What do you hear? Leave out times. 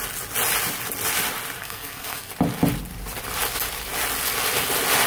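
Paper wrapping crinkling and rustling as items are unwrapped by hand.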